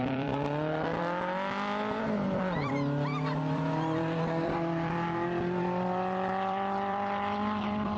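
Race car engine accelerating hard, its pitch climbing steadily, with a brief drop at a gear change about two and a half seconds in before it climbs again.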